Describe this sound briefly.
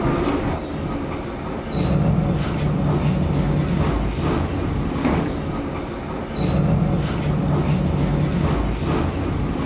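Ezh3 metro track-recording car running along the track: a steady rumble of wheels on rail with clicks over joints.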